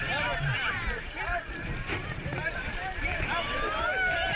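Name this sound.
crowd voices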